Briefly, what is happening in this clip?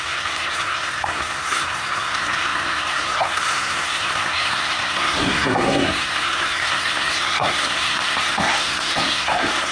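Soy-sauce cooking liquid boiling in a hot non-stick pan: a steady sizzling hiss with scattered sharp pops and crackles of bursting bubbles.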